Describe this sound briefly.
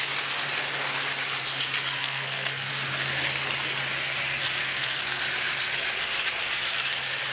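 HO-scale model train running along its track, heard from on board: a steady rolling hiss and rattle of wheels on rail over a low motor hum that fades in and out.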